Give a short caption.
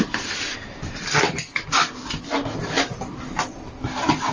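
Cardboard box being handled and opened by hand: irregular scraping and rubbing of the flaps, with a few short sharp taps.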